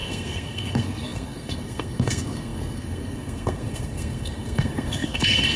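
Basketball dribbled on an outdoor hard court, one bounce roughly every second.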